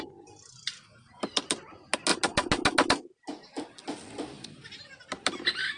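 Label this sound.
hammer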